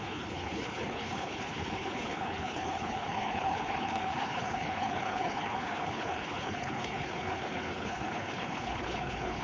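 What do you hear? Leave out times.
Los Angeles Metro light rail train pulling out of an underground station and running through the tunnel, heard from the front of the car. The running noise grows louder as it picks up speed.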